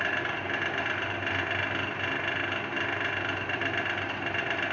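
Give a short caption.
Bench drill press motor running with a steady whine while a small twist drill bores into a metal block.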